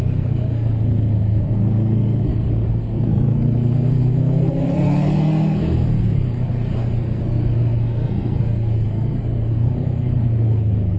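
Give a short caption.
Subaru's engine heard from inside the cabin, pulling up through the revs several times and dropping back between, with steady cruising stretches in between.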